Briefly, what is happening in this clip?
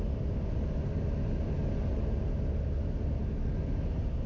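Steady, loud drone of a high-wing light aircraft's engine and propeller in flight, heard from inside the cabin, with a deep, even hum.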